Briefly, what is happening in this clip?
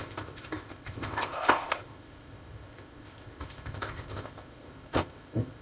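Straws and pipe cleaners being handled and threaded together on a tabletop: soft rustling with a handful of light, sharp taps and clicks as the straws knock together.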